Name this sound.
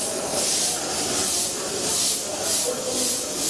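airbrush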